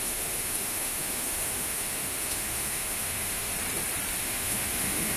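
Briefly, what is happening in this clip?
Heavy rain pouring steadily from an intense downburst storm.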